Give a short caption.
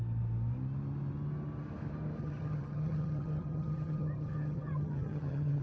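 A boat's motor running.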